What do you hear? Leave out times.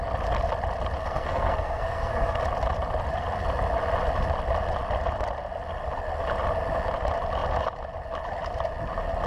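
Wind rushing over an action camera's microphone on a mountain bike riding down a dirt track, with tyre rumble and rattle on the gravel.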